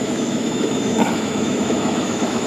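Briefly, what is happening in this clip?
Boat engine idling with a steady low rumble and a few faint knocks.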